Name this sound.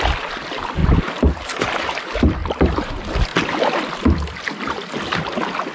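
kayak paddle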